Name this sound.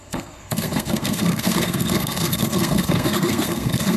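chopping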